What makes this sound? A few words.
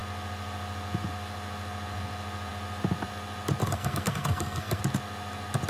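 computer keyboard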